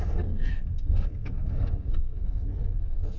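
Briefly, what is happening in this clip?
Van engine and road rumble heard from inside the cab while driving slowly, a steady low drone.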